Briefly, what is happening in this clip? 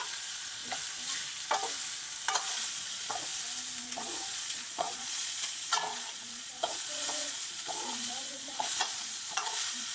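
Sliced pumpkin sizzling as it fries in a metal wok, with a long metal ladle scraping and clanking against the pan as it is stirred.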